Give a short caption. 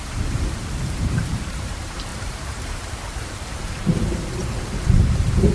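Wind buffeting the phone's microphone: a steady rumble and hiss.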